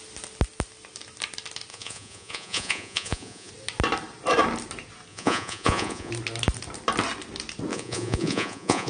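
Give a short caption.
Seeds crackling and sizzling as they fry in hot oil in a steel pan, with a spatula stirring and scraping against the metal. The crackle thins out later, and a few sharp knocks of utensils on steel stand out.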